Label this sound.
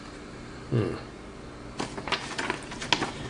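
paper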